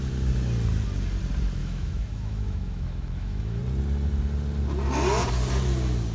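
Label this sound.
car engine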